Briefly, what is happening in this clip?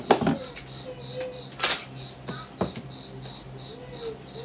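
Hands working a roll of packing tape over cardboard boxes: a scatter of sharp clicks, taps and tearing rasps.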